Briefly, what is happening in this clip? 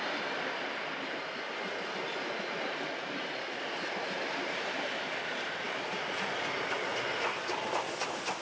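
Victorian Railways D3 class steam locomotive and its wooden carriages passing on the line, growing louder as the train approaches. The wheels click rapidly over the rail joints as the carriages roll by.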